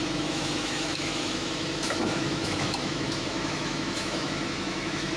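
Automatic bottle filling and capping line running: a steady mechanical hum from the conveyor and machines, with a few sharp clicks and knocks. It cuts off suddenly near the end.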